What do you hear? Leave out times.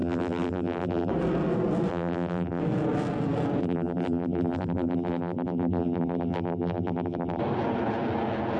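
Single-engine F-16 fighter jet flying overhead in a display manoeuvre: loud, continuous jet engine noise whose tone sweeps slowly up and down as the jet moves across the sky.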